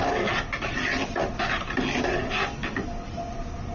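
A ladle stirring a thin starch-and-sugar mixture in a large metal cooking pot: irregular scrapes and light clinks against the pot with swishing liquid, tailing off after about three seconds.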